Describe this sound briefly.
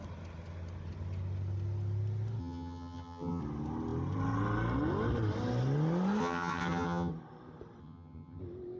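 Ferrari sports car engines accelerating hard from a standstill in a string of short clips, the engine pitch climbing.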